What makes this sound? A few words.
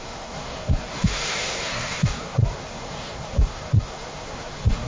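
heartbeat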